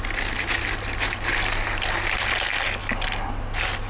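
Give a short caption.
Tortilla chips rustling and clattering as they are tipped and scooped out of a plastic jar onto a tray.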